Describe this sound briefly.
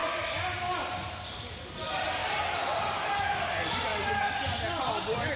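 Basketball game on a hardwood gym floor: the ball bouncing, sneakers squeaking in short bursts and voices of players and spectators, echoing in the large hall.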